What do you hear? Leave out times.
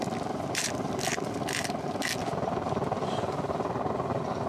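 Seasoning granules shaken from a bottle onto steak.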